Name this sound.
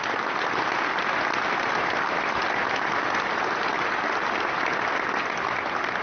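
applause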